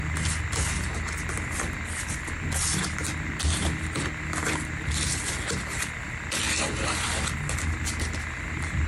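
Tarot cards being gathered up off a wooden table and shuffled by hand: faint, irregular soft clicks and rustles of card on card, with one sharper tap a little past a third of the way in and a longer riffle-like rustle about two-thirds in.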